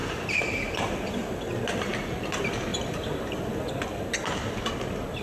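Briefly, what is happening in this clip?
Badminton hall ambience between points. Sporadic sharp taps of rackets hitting shuttlecocks on neighbouring courts, about five in all, come over a steady hall background, with a few brief high shoe squeaks on the court mat.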